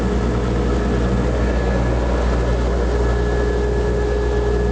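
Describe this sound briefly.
Homemade CNC router running with its Porter-Cable router spindle whining steadily over a low, even hum from the dust collection drawing through the new dust shoe, while the gantry carries the spindle across the bed.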